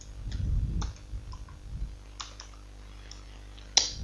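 Computer keyboard keys clicking a few times as code is typed, with a sharper click at the very end. A louder low, muffled rumble runs from about half a second to two seconds in.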